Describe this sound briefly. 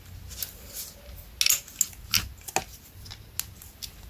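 Hands handling car starter motor parts on cardboard: scattered clicks and knocks of metal parts with short bursts of cardboard and glove rustling.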